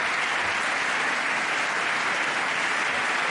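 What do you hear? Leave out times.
A large audience applauding in an auditorium.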